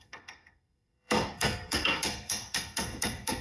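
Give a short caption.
Hammer striking a punch to drive a pin out of a Lexus GX470 front brake caliper.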